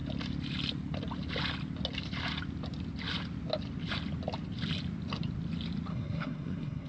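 Shallow muddy water sloshing and splashing in many short irregular splashes as hands and a steel plate scoop through it, over a steady low rumble.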